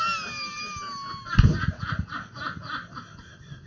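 People laughing hard: a high-pitched squeal that falls in pitch, then breathy giggling in quick rhythmic pulses, about six a second, that fades away.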